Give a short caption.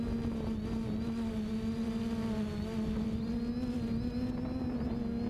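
3DR Iris+ quadcopter's four electric motors and propellers heard from its onboard camera, a steady loud whirring hum.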